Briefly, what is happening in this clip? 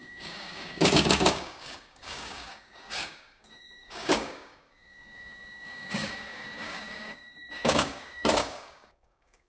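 Ryobi cordless driver driving 2-inch cabinet screws through a steel shelving rail into a wall stud: a steady high motor whine with several short loud spurts as the screws are run in.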